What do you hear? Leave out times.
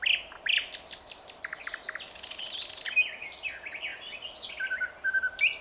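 Thrush nightingale singing: phrases of rapid repeated notes and rattling trills, one after another with short pauses between them.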